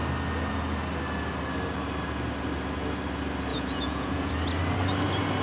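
Mobile crane's diesel engine running steadily, a constant low hum under an even rumble, with a few faint high chirps about two-thirds of the way through.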